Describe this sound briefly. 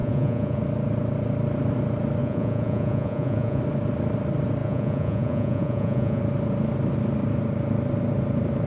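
Honda Rebel 500's parallel-twin engine running at a steady cruise in fourth gear at about 38 mph.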